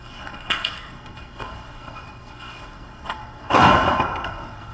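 Aluminum radiator being worked down into its mounts: a couple of light clicks about a second in, then one sharp metallic clank with a short ring near the end.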